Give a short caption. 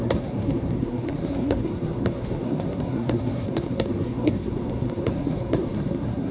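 Stylus writing on a tablet: irregular sharp taps and light scratching as handwritten symbols go down, over a low steady hum.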